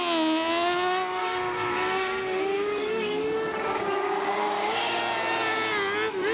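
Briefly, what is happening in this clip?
Racing buggy engines revving hard on a tarmac circuit, the engine note rising and falling again and again as the buggies accelerate down the straights and lift off for the corners.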